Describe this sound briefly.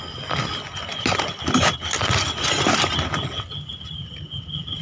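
Soil and leaf litter rustling and clicking as a hand digs out and plucks young termite mushrooms.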